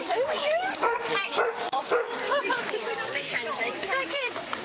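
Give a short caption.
Several Vizslas barking and yelping, one call over another, against people chatting.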